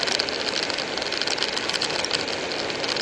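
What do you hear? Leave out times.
Wind and road noise from a Buell 1125R motorcycle riding at speed, with its 1125 cc V-twin engine running underneath.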